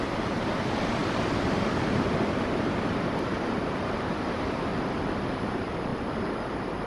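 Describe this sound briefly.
Surf breaking on the beach: a steady rushing noise that swells and eases slightly.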